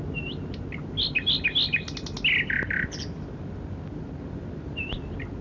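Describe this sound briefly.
Common nightingale singing.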